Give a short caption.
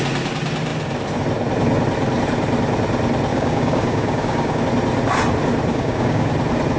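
Steady machine hum of commercial washing machines and tumble dryers running in a laundry room, with a few light clicks and knocks.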